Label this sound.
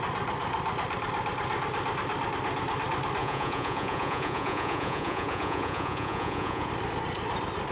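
diesel engine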